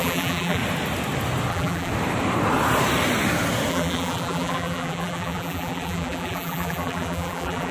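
Wind rushing over the microphone of a camera carried on a moving bicycle, mixed with road traffic noise; the rush swells briefly about two and a half seconds in.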